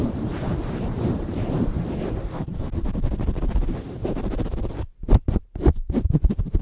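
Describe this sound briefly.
Fast, aggressive rubbing and swirling of a hand and sleeve directly over the grille of a Blue Yeti microphone, giving a loud close-up rumbling scrape.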